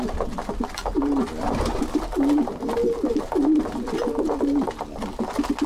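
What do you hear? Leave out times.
A flock of racing pigeons cooing over one another without pause, with frequent sharp clicks of beaks pecking grain from a feeder.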